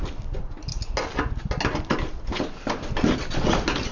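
Metal blade of a folding pocket knife clicking and scraping against the car's body kit and fasteners in the wheel arch, in quick irregular clatters.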